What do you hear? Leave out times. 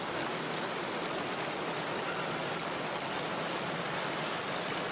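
Rain beating steadily on a vehicle's roof and windows, heard from inside the cab as a dense hiss of many small hits.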